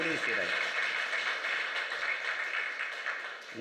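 Audience applauding: a steady patter of clapping that follows the end of a sentence and fades just before the man's speech resumes near the end.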